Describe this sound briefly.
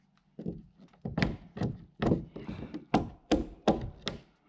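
A hatchet chopping out a joist notch in a cedar log: irregular sharp knocks in clusters.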